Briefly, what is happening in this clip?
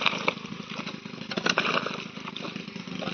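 Bare feet treading and stamping a heap of wet clay mud, kneading it soft, with irregular squelches and slaps. A steady motor drone runs underneath.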